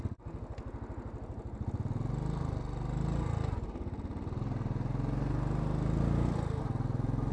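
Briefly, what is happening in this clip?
A 2010 Royal Enfield Classic C5's single-cylinder engine running under way.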